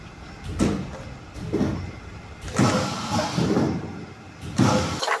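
Rotary tube filling and sealing machine running: a steady low hum with several loud bouts of mechanical noise about a second apart. The sound drops away abruptly about four and a half seconds in.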